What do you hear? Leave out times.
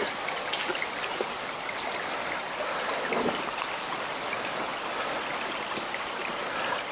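Small rocky brook trickling and gurgling steadily over stones, with a few faint sharp clicks.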